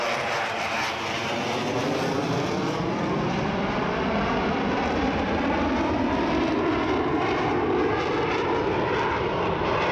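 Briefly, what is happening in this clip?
Fighter jet flying low past overhead.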